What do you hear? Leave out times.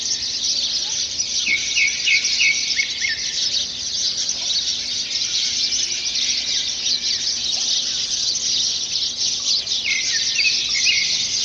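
Birds chirping in a dense, steady high chorus.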